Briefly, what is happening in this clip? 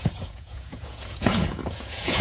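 Rustling and rubbing as records are worked out of a heavy cardboard box by hand.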